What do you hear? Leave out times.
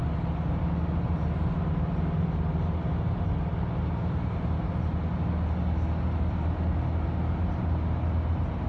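Minibus engine and tyre noise heard from inside the cabin while driving at speed.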